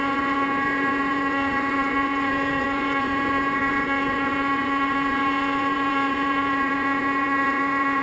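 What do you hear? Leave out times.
Motor and propeller of an FPV model aircraft, picked up by its onboard camera: a steady whine at one unchanging pitch over a rushing hiss of prop wash and wind.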